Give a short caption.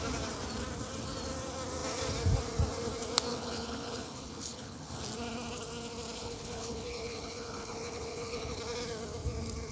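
A bee buzzing in flight: a steady hum.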